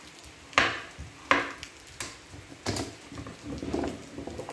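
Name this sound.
knife chopping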